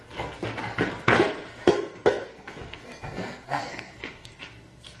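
Close-up chewing of crunchy fried chicken: irregular crunches and wet mouth sounds, loudest in the first two and a half seconds, then fading to softer chewing.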